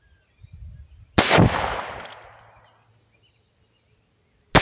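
Two shots from a Heritage Rough Rider .22 LR single-action revolver, about three and a half seconds apart, each a sharp crack that trails off over about a second.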